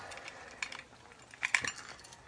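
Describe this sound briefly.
Hot sauce bottle being unscrewed by hand: its black screw cap twisting off.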